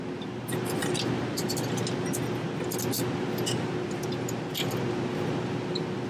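Scattered light metallic clicks and scrapes as a new NOx sensor is handled and threaded by hand into its exhaust bung on a Paccar MX diesel, over a steady background hum.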